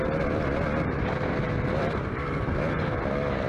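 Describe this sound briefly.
Suzuki Shogun's two-stroke motorcycle engine running under way.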